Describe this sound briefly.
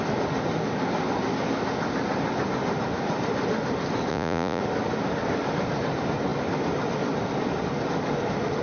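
Passenger coach of a steam-hauled train running along the track, heard from aboard: a loud, steady running noise.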